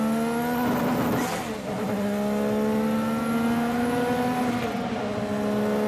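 Ferrari F1-87's 1.5-litre twin-turbocharged V6 at full throttle, heard onboard. Its pitch climbs steadily through the gears, with upshifts and drops in pitch about half a second in and again about four and a half seconds in.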